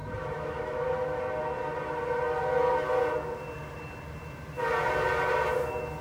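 Canadian National diesel locomotive CN 5771's multi-chime air horn sounding two blasts as the train approaches: a long blast of about three seconds, then a shorter one of about a second starting about four and a half seconds in. A steady low rumble of the train runs underneath.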